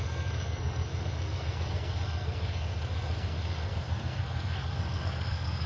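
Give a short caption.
Two CN diesel locomotives running past with a loud, steady low engine drone that slowly grows louder.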